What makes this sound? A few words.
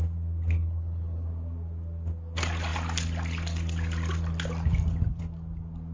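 water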